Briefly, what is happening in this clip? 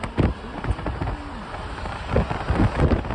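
Mercedes-Benz E63 AMG (W212) naturally aspirated 6.2-litre V8 under way at expressway speed: a steady low engine and exhaust rumble, covered by heavy, irregular crackling wind buffeting and road noise on the microphone.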